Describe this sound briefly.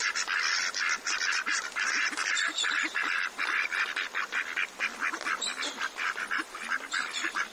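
A flock of ducks calling continuously: many rapid, overlapping quacks.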